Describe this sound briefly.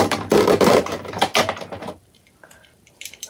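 Hard plastic knocking and clattering as a plastic Beyblade battle stadium is handled and set down.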